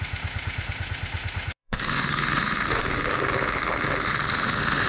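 A small engine idling with a steady, even chug. After a sudden cut about one and a half seconds in, a louder running noise continues with voices in it.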